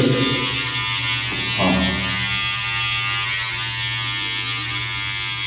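Electric hair trimmer running with a steady buzzing hum while it marks a light guide line in the hair for a high fade.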